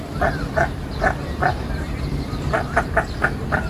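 A series of about ten short animal calls, a few with a bending pitch, bunched faster in the second half, over a steady low rumble.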